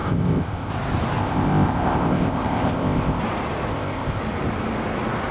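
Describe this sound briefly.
Outdoor street ambience with road traffic passing, a steady rushing noise whose level changes abruptly several times.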